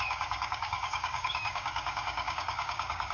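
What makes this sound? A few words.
toy tractor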